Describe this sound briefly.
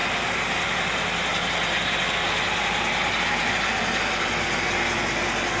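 Farm tractor engine running steadily at idle.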